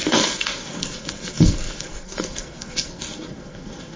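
Unboxing handling noise as drone packaging is opened and gone through: scattered rustling and light taps, with a sharp click near the start and a dull knock a little later.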